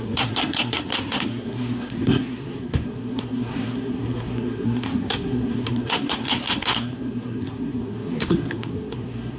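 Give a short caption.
Plastic-wrapped Mini Brands capsule balls being handled.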